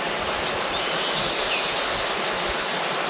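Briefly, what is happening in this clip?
Evening chorus of insects such as crickets, a steady high trilling, with scattered short bird chirps over it.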